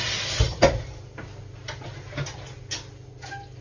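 Tap water running briefly as hands are washed, cut off about a second in with a knock, followed by a few faint clicks and taps.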